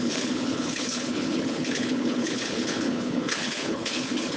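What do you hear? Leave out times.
Steady machine hum with scattered knocks and clatter of metal baking trays being slid in and out of a deck oven.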